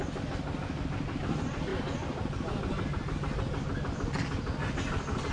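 A motor running steadily with a fast, even low chugging.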